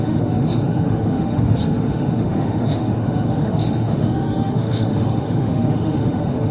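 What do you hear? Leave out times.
A steady low rumble with a faint hum.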